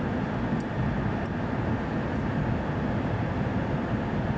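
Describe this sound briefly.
Steady drone of running air-conditioning plant machinery, even and unchanging, with a few faint light ticks from hand work on the unit.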